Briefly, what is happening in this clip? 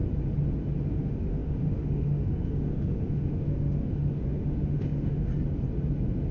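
Airplane engine noise: a steady low drone with a constant low hum in it, holding the same level with no rise or fall.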